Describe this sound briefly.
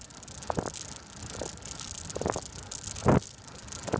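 Bicycle ride: steady wind and tyre noise, broken by about seven short knocks and rattles at uneven intervals as the bike jolts over bumps in the road.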